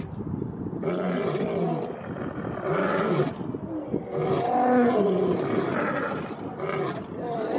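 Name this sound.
lion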